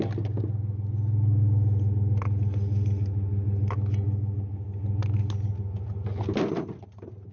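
Engine idling with a steady low hum, with scattered metal clinks and knocks from a wrench and scrap metal. The engine hum drops away about six and a half seconds in.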